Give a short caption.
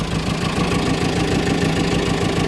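Kia Bongo truck's engine idling steadily.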